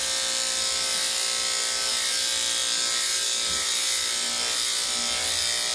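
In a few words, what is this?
dog clipper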